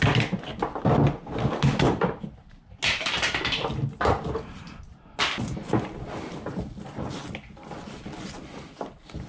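A Jeep TJ factory wiring harness being stripped by hand: plastic wire loom and factory tape are pulled off the wires. It is an irregular run of crackling, rustling and scraping with a few longer tearing sounds, and it grows quieter in the last few seconds.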